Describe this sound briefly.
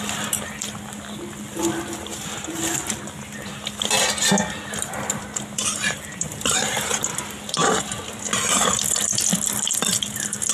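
Biscuits frying in oil in a metal pan over low heat, with a faint sizzle.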